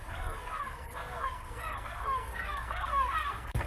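Several birds calling at once, short harsh arched calls overlapping a few times a second. Just before the end a fast run of loud clicks sets in.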